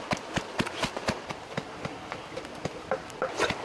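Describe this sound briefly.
Wooden pestle pounding red chilies in a wooden mortar.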